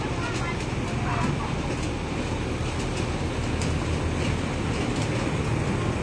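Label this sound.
truck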